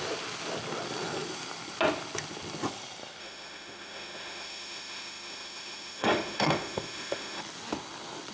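Wooden spatula stirring thick creamy pasta sauce in a non-stick frying pan, then the pan is lifted off and set back down on a gas stove's metal burner grate. This gives a sharp clank about one and a half seconds in and a louder pair of clanks around six seconds in, followed by a few light taps.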